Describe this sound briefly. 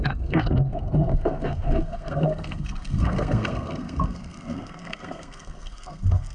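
Sea water splashing and gurgling as a wet gill net is hauled over the side of a small outrigger boat, with many irregular splashes and knocks.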